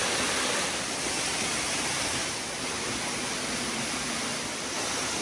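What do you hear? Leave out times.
Steady rush of running water from a partly frozen mountain waterfall and stream.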